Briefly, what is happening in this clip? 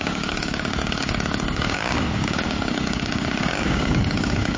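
Desert Aircraft DA-50R single-cylinder two-stroke gasoline engine of a large model airplane running at low throttle while the plane taxis.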